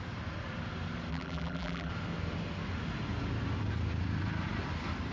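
A motor vehicle's engine running steadily with a low hum, swelling louder for about a second around four seconds in.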